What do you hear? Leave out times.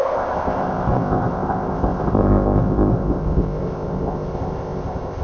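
Thunderstorm-like ambience of rain and rumbling thunder, starting abruptly as the keyboard chord cuts off.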